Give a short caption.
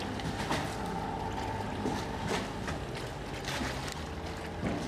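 Motorboat engines running on a busy canal, with water splashing and lapping at the boat.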